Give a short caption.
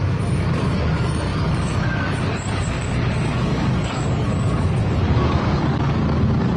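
Heavy trucks' diesel engines running as they drive past, a steady low rumble mixed with road traffic noise.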